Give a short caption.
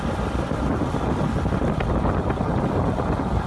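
Wind buffeting the microphone over a motorboat engine running at a steady pace.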